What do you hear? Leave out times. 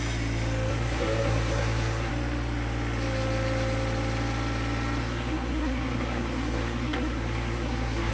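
John Deere 1025R compact tractor's three-cylinder diesel engine running steadily at low revs.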